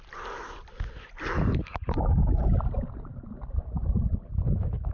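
Moving, splashing river water at the surface. About two seconds in, the microphone goes under, and the sound turns to a muffled underwater rumble with many dull knocks and scrapes.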